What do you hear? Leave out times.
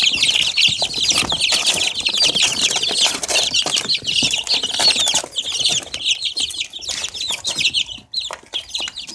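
A crowded brood of young chicks peeping all together.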